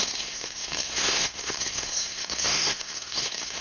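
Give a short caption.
Polyvance Mini-Fuzer hot-air plastic welder hissing steadily while a glass-fibre-reinforced polypropylene rod is welded into a jet ski hull, with irregular crackling and clicks.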